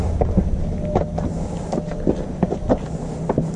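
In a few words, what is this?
engine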